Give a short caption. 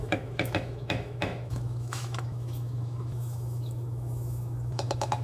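Clicks, knocks and clatter of kitchen containers being handled over a low steady hum.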